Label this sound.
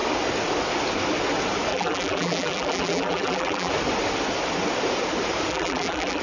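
water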